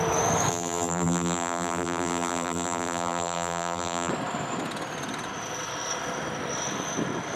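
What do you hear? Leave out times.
Kirovets K-700A tractor's YaMZ V8 diesel engine running hard, with a high whine that follows engine speed.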